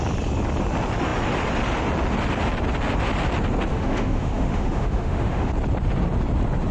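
Loud, steady wind buffeting a camera microphone moving at road speed, with a low rumble of the moving vehicle underneath.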